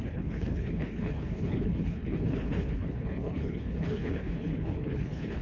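Class 104 diesel multiple unit running along the line, heard from the driver's cab: a steady low rumble of its underfloor diesel engines and wheels on the rails, with scattered clicks from the track.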